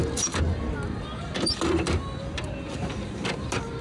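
Bubble tea cup sealing machine running a sealing cycle: sharp mechanical clacks and knocks in three clusters as the tray is slid in and the press comes down to seal the plastic film over the cup.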